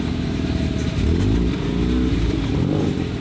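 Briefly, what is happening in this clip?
A Mazda RX-8 and another car at a drag strip start line, their engines revved in short uneven blips.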